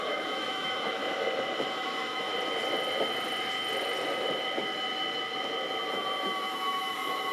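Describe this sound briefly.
Dutch level-crossing bells ring steadily while an NS Sprinter electric train passes.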